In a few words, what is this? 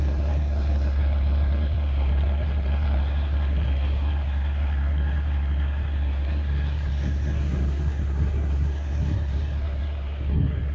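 motorcycle engine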